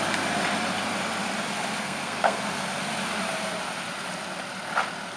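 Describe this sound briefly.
Cat TH407 telehandler's diesel engine running, its revs rising and falling as it drives and lifts a full bucket of chopped maize. A few sharp knocks break in now and then.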